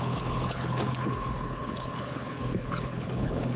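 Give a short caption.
Mercury outboard motor running steadily at trolling speed, a low even hum with a thin steady whine above it, and scattered light clicks and knocks.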